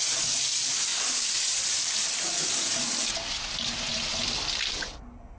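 A shower running: a steady spray of water that cuts off suddenly about five seconds in.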